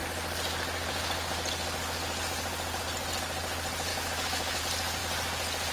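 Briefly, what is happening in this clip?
Steady drone of a pump engine driving a high-pressure water jet, with the constant rush and splash of the water blasting oyster shell off a barge.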